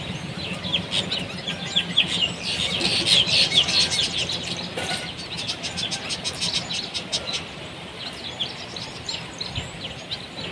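Many small birds chirping in a busy chorus, densest and loudest a few seconds in.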